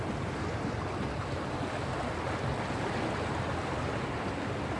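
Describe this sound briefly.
Steady wash of sea water with wind on the microphone, over the low, even rumble of the inflatable boat's outboard motor.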